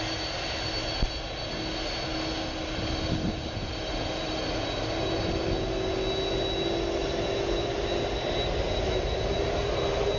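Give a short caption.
Jet engines of a Boeing 747-400 running with a steady whine.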